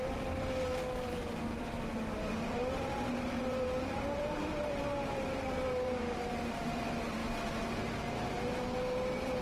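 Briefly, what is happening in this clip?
Scania K320UB bus heard from inside the cabin while it drives: a steady drone from its five-cylinder diesel and ZF Ecolife automatic driveline, over road rumble.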